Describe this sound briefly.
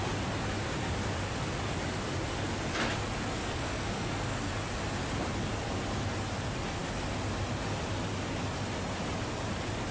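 Loud steady rush of wind through the open paratroop door of a C-130J Super Hercules in flight, over the low drone of its turboprop engines.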